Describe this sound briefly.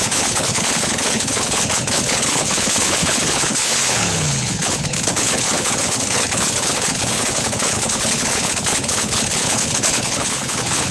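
A supercharged nitromethane-burning dragster V8 running with a loud, rapid, crackling firing.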